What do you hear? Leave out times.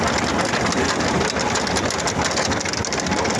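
Tractor-drawn potato digger at work: a dense, steady rattle of the elevator's steel rod chain shaking soil and potatoes, over the running tractor engine.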